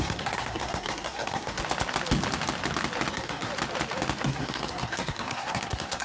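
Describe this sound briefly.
Batteria bolognese, a ground-level chain of firecrackers, firing as a dense, rapid string of cracking bangs.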